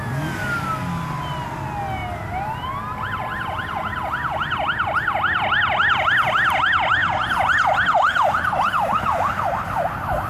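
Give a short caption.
Several emergency vehicle sirens from responding fire apparatus and a police car passing on the road.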